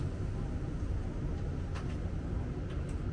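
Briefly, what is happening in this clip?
Daegu Line 3 monorail train running.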